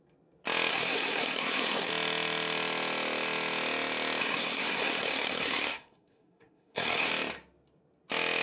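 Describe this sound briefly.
Pneumatic air hammer chiselling hot steel.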